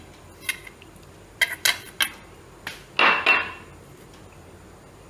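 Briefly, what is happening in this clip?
Metal spoon clinking and scraping against a steel mixing bowl while stirring thick cake batter: a series of separate clinks with a short ring.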